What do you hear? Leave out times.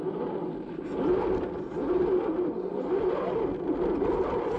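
Axial SCX10 II RC crawler's electric motor and gearbox whining, rising and falling with the throttle, with scraping as the truck crawls over the ground.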